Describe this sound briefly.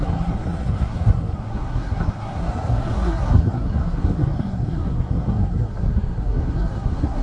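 TEM2 shunting locomotive's six-cylinder diesel engine running steadily as it moves a coupled VL10 electric locomotive along, with the rumble of wheels on the rails.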